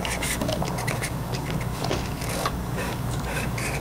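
A marker drawing on paper: faint, scratchy strokes with a few soft ticks as the tip moves and lifts.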